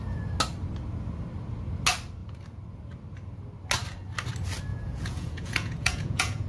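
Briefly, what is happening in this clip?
Vehicles passing on a road.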